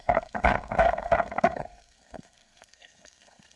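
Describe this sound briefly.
Underwater sound picked up through an action-camera housing: a crackling hiss.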